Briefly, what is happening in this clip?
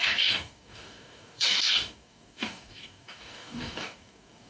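Hand assembly of a wooden replica gun: small clicks, taps and scraping of a screwdriver working a screw into the wooden parts and of the parts being handled.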